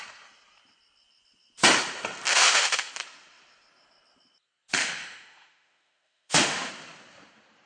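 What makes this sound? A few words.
fireworks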